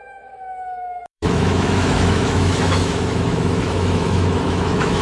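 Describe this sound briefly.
Outdoor tsunami warning siren wailing.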